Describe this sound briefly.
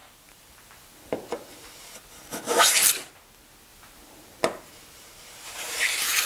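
Wooden mini panel-raising plane being pushed along the edge of a board, taking a shaving with each pass.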